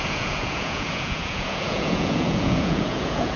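Surf washing in on a beach, with wind buffeting the microphone; a wave swells up about halfway through.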